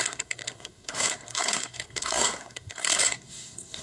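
LEGO plastic parts being handled: a string of irregular plastic clicks and rattles.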